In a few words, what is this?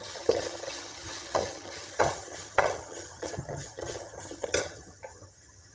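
spoon in pan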